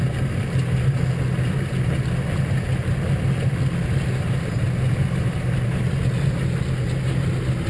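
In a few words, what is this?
motorboat engine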